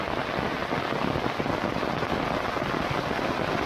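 Heavy rain falling, a steady, dense crackle of drops striking surfaces.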